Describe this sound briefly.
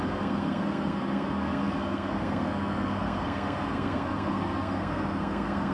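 John Deere 6930 tractor's six-cylinder diesel running under load while pulling a Unia Mars 4 m cultivator, mixed with a dense clatter of the cultivator's tines and rollers working the soil.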